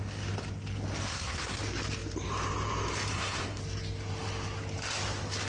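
Scraping and rustling as a person in firefighter breathing apparatus crawls on hands and knees across a concrete floor, the gear and clothing shuffling with each move, over a steady low hum.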